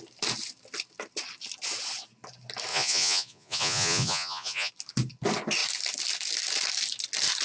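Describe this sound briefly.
Trading-card pack and box wrappers being torn open and crinkled by hand.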